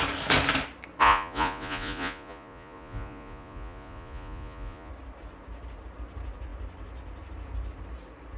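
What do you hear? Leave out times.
Pen and felt-tip marker scratching and rubbing on paper.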